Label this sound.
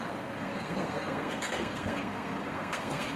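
pots and pans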